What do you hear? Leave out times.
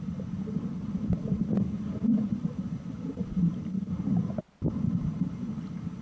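Muffled underwater sound picked up through a camera's waterproof housing: a low, irregular rumble of moving water with scattered knocks and clicks.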